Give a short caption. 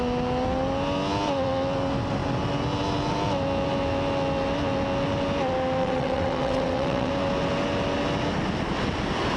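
Triumph Daytona 675R's inline three-cylinder engine at high revs on track, heard from a camera on the bike with heavy wind rush.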